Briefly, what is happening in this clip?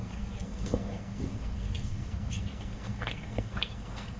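Close-miked chewing and biting: wet mouth clicks and soft crunches scattered through.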